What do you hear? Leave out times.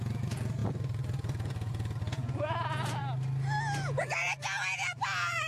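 ATV engine running steadily as it tows a small trailer.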